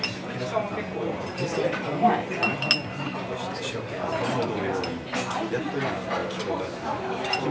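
Cutlery clinking against china plates and glassware at a dining table, with scattered sharp clinks, the loudest a little over one and a half and two and a half seconds in, one with a short ring, over murmured voices.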